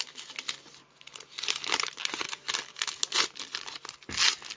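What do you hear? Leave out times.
The plastic wrapper of a Panini Contenders Draft Picks football card pack being torn open by hand: irregular crinkling and ripping, loudest in a few sharp tears.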